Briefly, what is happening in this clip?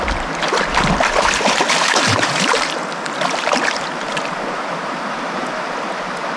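A shallow stream running over a cobble bed.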